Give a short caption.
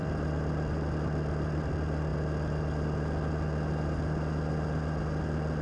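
Suzuki DL650 V-Strom motorcycle's V-twin engine running at a steady cruising speed, a constant, unchanging drone.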